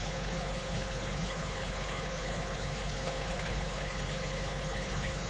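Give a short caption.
Steady background hum and hiss, even throughout, with a few faint steady tones in it; no distinct knocks or clinks.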